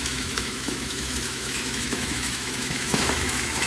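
Model train running around a loop of sectional track: a faint, steady hum of the locomotive's electric motor and wheels rolling on the rails, with a couple of light clicks.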